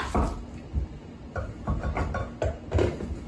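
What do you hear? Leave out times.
Kitchen knives cutting and tapping on cutting boards, with utensil clatter: a run of irregular knocks and clicks.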